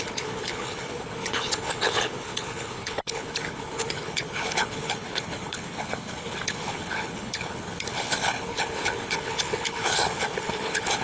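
Close-up eating sounds: chewing and lip-smacking on boiled egg and salad, a run of irregular sharp wet clicks, several a second, over a faint steady hum.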